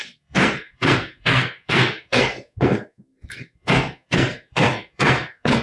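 Sneakered feet landing hard on the floor in a series of quick rebounding hops, about two thuds a second. There are five landings, a short pause as the jumper turns, then five more.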